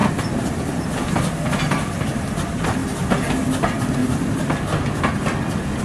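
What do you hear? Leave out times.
Railway carriages rolling past close by.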